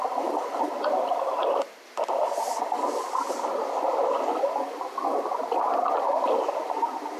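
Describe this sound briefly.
Muffled rushing and gurgling of water picked up by an underwater camera, played back through small computer speakers, with a thin, boxy sound.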